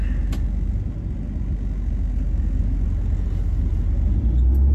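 Tow truck's engine and road noise heard from inside the cab while driving, a steady low rumble that grows louder about four and a half seconds in. A single sharp click comes about half a second in.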